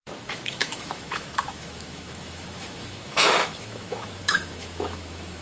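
Small wet clicks of a cat lapping milk, then a louder, noisier sip about three seconds in as a man drinks from a plastic milk jug.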